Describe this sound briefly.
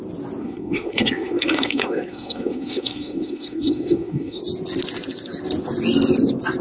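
Toothbrush scrubbing a grimy jigsaw housing part.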